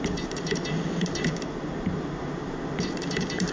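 Handling noise: a soft thump, then two runs of light, quick clicks and scratches from a hand shifting a glass beer bottle close to the microphone.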